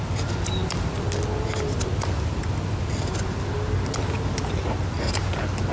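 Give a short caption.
Bark River Bravo 1.5 knife (A2 steel blade) whittling a stick of wood: a run of short, crisp shaving cuts at an irregular pace, well over a dozen strokes.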